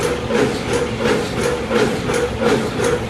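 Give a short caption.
Paper fries carton forming machine running at full speed.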